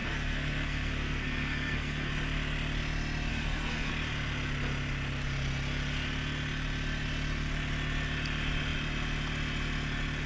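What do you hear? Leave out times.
ATV engine running while riding, a steady drone whose pitch rises and falls slightly a few times as the throttle changes.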